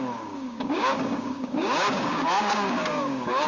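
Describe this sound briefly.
Lamborghini Aventador's V12 revved hard again and again while stationary, its pitch sweeping up and falling back each time. Sharp pops come from the exhaust between the revs, with flames shooting from the tailpipes.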